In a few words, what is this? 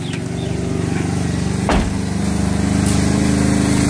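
vehicle engine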